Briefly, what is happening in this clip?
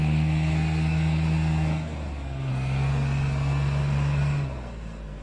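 A vehicle engine running at low revs.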